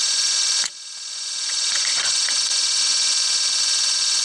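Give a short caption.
Four fuel injectors pulsing on a flow-test bench and spraying into measuring cylinders: a steady, fast ticking buzz with spray hiss.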